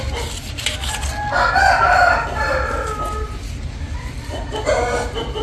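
A rooster crowing: one long call about one and a half seconds in and a shorter call about four and a half seconds in, with a couple of sharp clicks near the start.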